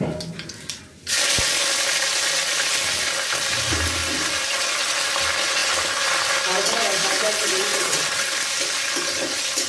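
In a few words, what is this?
frying oil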